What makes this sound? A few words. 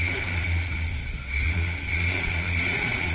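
truck engine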